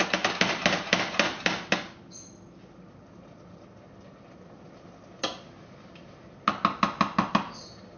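Spoon stirring sautéing mushrooms in a stainless steel pot: two runs of quick knocks against the pot, about five a second, with a soft sizzle between them as the mushrooms' liquid cooks off over high heat.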